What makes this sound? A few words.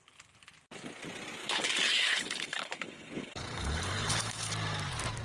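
crushing packaging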